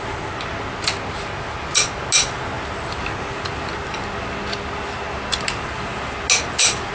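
Sharp metallic clinks of a steel socket and wrench on a small-block Chevy's connecting-rod nuts: a single clink, then three pairs a few seconds apart, the loudest pair near the end.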